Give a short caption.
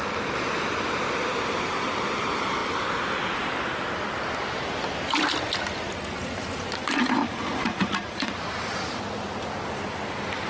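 Steady rush of river water pouring over a low dam. Sharp knocks come in three spells, the last a cluster of several, and they are louder than the water.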